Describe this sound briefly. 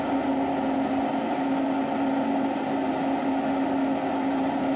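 Glassworking bench torch flame burning steadily: an even rushing noise with a steady low hum running through it.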